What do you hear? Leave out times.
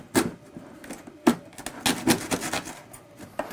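A serrated bread knife sawing down through the thin printed PLA hair strands of a large 3D print, cutting them free of the sacrificial wall.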